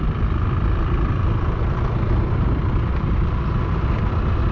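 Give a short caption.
Motorbike engine running at a steady speed while riding, with a constant hum and wind and road noise.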